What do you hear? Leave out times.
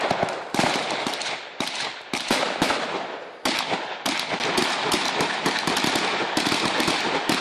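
Long strings of rapid shots from a suppressed short-barrelled 5.56 AR-15 (Spike's Tactical Compressor), with a few brief breaks between strings.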